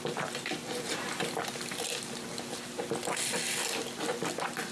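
Drinking a fountain drink through a straw from a paper cup: quiet sips with small irregular clicks, and a few brief louder hissing sucks about two seconds in and again around three to four seconds.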